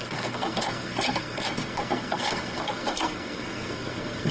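Irregular light clicks and small metallic ticks of thumbscrews being worked loose from the back panel of a Shuttle SS51G small-form-factor PC case.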